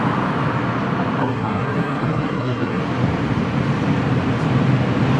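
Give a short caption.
Freight train hauled by an Italian E.652 electric locomotive running past, its long rake of covered sliding-wall wagons rolling by with a steady rumble and clickety-clack of wheels over the rails.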